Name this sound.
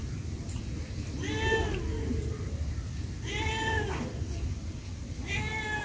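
cat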